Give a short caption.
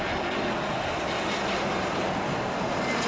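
Airbus A320-214 jet engines on final approach: a steady jet rush with a faint whine, growing slightly louder as the airliner comes closer.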